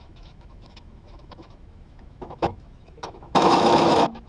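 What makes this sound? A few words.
power drill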